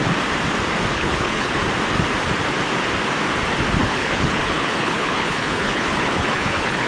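Waterfall pouring down a bare rock slab: a steady, unbroken rush of water.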